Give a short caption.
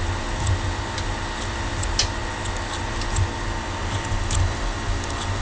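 Knitting needles clicking faintly and irregularly, with light rustling of cotton yarn, as stitches are cast on by hand with the cable cast-on. A low steady hum lies underneath.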